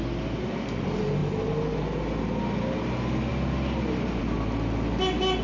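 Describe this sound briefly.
Inside a Temsa MD9 LE city bus under way: the four-stroke diesel engine drones low while the Allison six-speed automatic transmission whines, its pitch rising as the bus accelerates and dropping at each gear change.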